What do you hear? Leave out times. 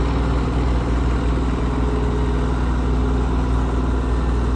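Sutphen SL100 aerial ladder fire truck's diesel engine idling steadily.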